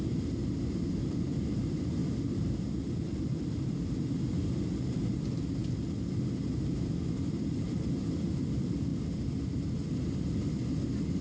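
Steady cabin noise of a jet airliner in flight: the engines and rushing airflow make a deep, even drone, heard from inside the cabin.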